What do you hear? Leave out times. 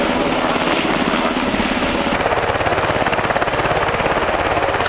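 Helicopter hovering close by: a rapid, steady chop of its rotor blades over continuous engine noise.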